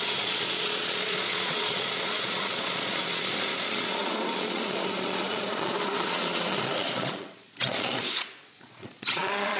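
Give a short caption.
Cordless drill with a cutter bit running steadily as it routes a slot through a cracked plastic car bumper, widening the crack to give more bonding surface for adhesive.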